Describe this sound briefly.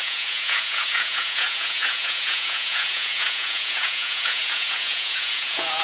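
Cubed chicken, sweet peppers and onion sizzling in oil in a frying pan.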